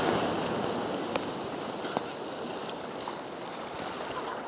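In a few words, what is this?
ocean wave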